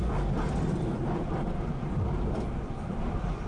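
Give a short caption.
BN GTL8 articulated tram running on its rails.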